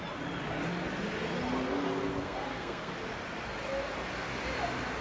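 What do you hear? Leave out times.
Traffic noise from cars driving through a city intersection, with a steady wash of road and engine sound and indistinct voices.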